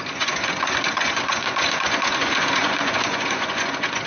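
Single-cylinder diesel engine on a homemade utility vehicle starting up and running with a rapid, even knock. It gets louder about half a second in as it picks up speed.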